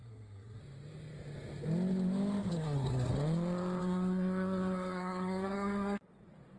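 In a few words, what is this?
rally car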